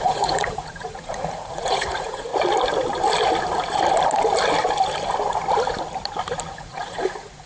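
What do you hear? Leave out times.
Water sloshing and gurgling around an action camera held just under the surface, heard muffled through its waterproof case.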